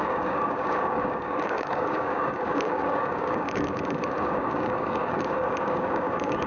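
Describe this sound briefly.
Wind rushing over a bike-mounted camera and road-bike tyres humming on asphalt at about 26 mph in a racing pack, a steady noise with a constant hum through it. A few sharp clicks stand out.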